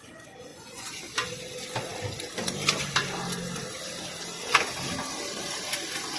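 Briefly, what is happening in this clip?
Eggs sizzling in hot oil on a large flat griddle as more eggs are cracked onto it.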